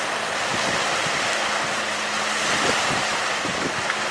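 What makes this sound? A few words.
ambience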